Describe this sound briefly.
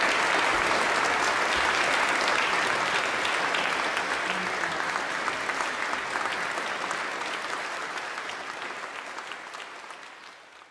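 Concert hall audience applauding.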